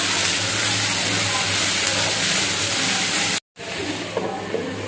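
Chopped okra frying in a non-stick pan with a steady sizzle. About three and a half seconds in the sound drops out briefly and returns quieter, with a few light clinks as a glass lid is set on the pan.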